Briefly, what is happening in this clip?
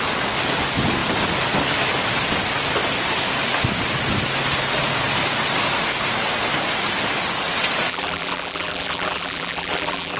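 Heavy rain mixed with small hail falling on pavement and parked cars: a steady, dense hiss with a fine patter of tiny impacts.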